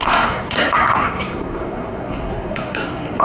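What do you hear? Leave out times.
Steel spoon clinking and scraping against small stainless-steel bowls as soaked lentils are scooped out and tipped into a pressure cooker.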